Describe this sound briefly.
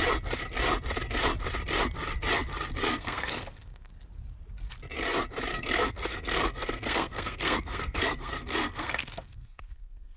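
Bow saw cutting through a log in quick, even back-and-forth strokes.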